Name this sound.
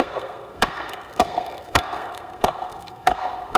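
hatchet batoning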